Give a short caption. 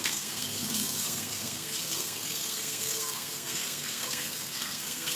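Water running hard from a tap into a sink as hands are washed.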